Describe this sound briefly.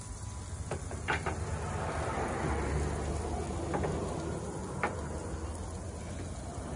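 Chicken breasts and asparagus sizzling steadily on the hot grates of a Big Green Egg kamado grill.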